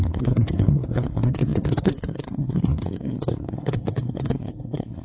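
Bicycle being ridden, heard from a phone riding on its wire handlebar basket: a steady low rumble with many sharp rattles and clicks throughout.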